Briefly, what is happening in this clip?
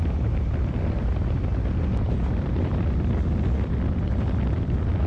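Wind buffeting the microphone of a handlebar-mounted camera on a 1991 Kawasaki Voyager XII motorcycle riding at road speed: a loud, steady low rumble of wind, engine and road noise.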